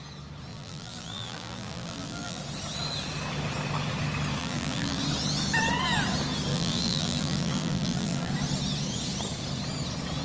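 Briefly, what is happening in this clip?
Wood ducks calling: repeated squealing whistles that slide upward, with thin high chirps among them, over a steady low hum.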